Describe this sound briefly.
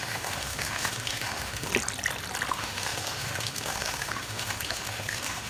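Homemade plastic-bottle fountain running: thin streams of water from straw spouts splashing and trickling steadily into a water-filled plastic basin, with many small drop splashes.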